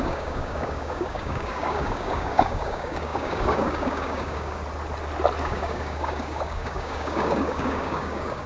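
Wind rumbling on the microphone over small sea waves washing against shoreline rocks, with a few faint ticks.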